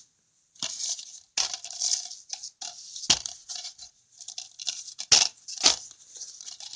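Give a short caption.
Plastic DVD cases being handled and moved about: an irregular run of clicks, taps and rustles.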